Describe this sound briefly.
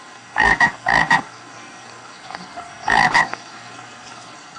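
Frog croaking: about a dozen short croaks, mostly in quick pairs.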